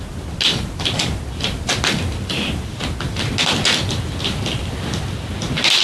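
Plastic packaging of a Kinder Joy egg crinkling and clicking as it is handled and pulled open by hand. The sound comes in short, faint bursts, with a louder crinkle about five and a half seconds in.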